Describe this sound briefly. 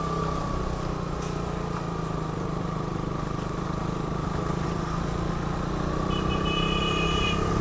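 Motorcycle engine running steadily at low road speed under the rider.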